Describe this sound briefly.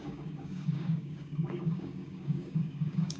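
A steady low hum that pulses unevenly, with a few faint ticks over it.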